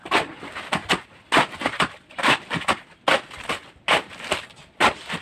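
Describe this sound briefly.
Steel shovel scraping and scooping hand-mixed concrete on a bare floor.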